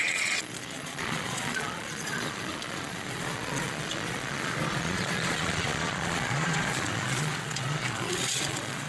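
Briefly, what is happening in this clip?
Water running from a hose pipe into a plastic tub while rice is washed by hand, with faint voices in the background.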